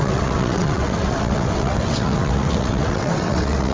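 Steady rumbling background noise of a railway platform beside a standing passenger train, with indistinct voices in the background.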